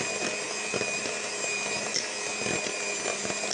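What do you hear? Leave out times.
A few small knocks as an egg is cracked over a stainless steel bowl.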